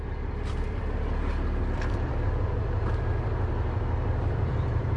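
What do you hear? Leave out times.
Heavy diesel truck engine idling steadily.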